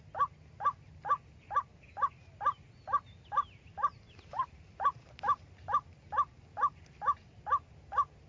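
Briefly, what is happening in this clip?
White-breasted waterhen call.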